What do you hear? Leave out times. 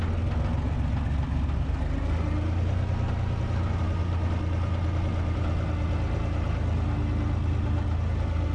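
Tractor diesel engine running steadily under way, heard loud from inside the cab.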